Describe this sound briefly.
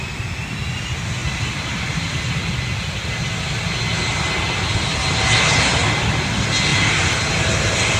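Embraer E175's twin GE CF34 turbofans spooling up to takeoff thrust.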